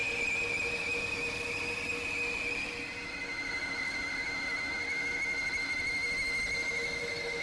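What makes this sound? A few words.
metal lathe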